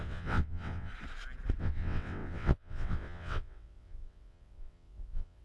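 Rustling and handling noise on a body-worn camera, with a low wind rumble on the microphone and many small knocks, for about three and a half seconds, then cutting off abruptly. After that it is much quieter, with one sharp click.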